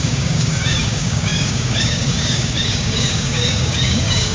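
A run of short, high, arched chirps, about three or four a second, starting about a second in, over a steady low rumble of background noise.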